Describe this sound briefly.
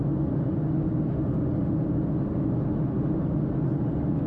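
Jet airliner cabin noise in flight: the underwing turbofan engines and rushing air make a steady, low-pitched drone, heard from a window seat inside the cabin, unchanging throughout.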